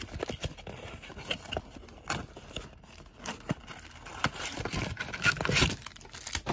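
Baseball cards being handled and set down on a stack: a run of quick taps, flicks and scrapes of card stock, busiest near the end.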